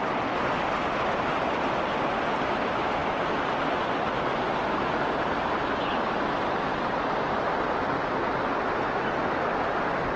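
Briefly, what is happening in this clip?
Stream water rushing over rocks in a small cascade: a steady, even rush that starts and stops abruptly.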